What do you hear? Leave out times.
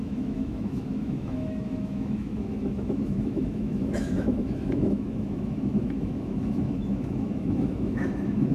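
A moving passenger train heard from inside the carriage: a steady low rumble of the wheels running on the rails, with occasional sharp clicks and knocks.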